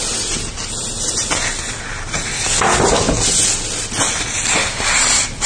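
Pages of a book being handled and turned: faint paper rustling, with a sharp tap about three seconds in and smaller ones before and near the end.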